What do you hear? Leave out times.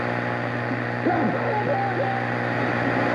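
Shortwave radio reception on a Grundig Satellit 750 tuned to 7780 kHz: a steady hiss of static with a low hum. Faint fragments of a preacher's voice break through under the noise, which is the sign of a weak signal.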